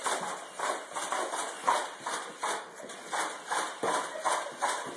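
Nerf foam-dart blaster firing in a rapid series, sharp mechanical clacks about two a second.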